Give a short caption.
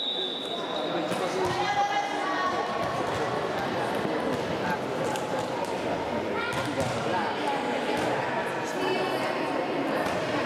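A handball bouncing on the hard floor of an echoing sports hall, over a steady mix of children's voices and shouts.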